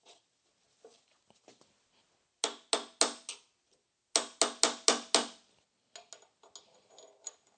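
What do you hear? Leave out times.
Bearings and a grease shield being fitted by hand into the crossfeed bearing bore of a Cincinnati No. 2 tool and cutter grinder, with light scraping and handling noise.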